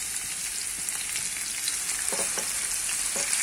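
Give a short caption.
Chopped garlic sizzling in hot oil in a nonstick frying pan.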